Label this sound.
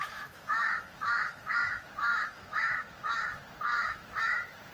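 bird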